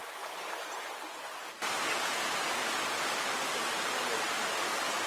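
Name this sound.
river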